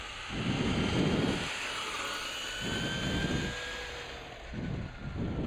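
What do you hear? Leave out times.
HPI Savage Flux RC truck's brushless electric motor and drivetrain whining at high speed, the high whine shifting in pitch as the truck passes. Gusts of wind buffet the microphone.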